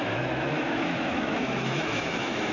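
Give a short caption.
A twin rear-engined jet flying low overhead on approach.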